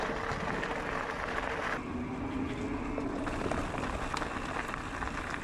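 Electric mountain bike rolling over a wet, rooty forest trail: steady noise of tyres and rattling bike parts mixed with wind on the microphone, with scattered clicks and a faint steady whine for about a second midway.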